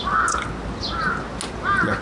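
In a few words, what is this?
bird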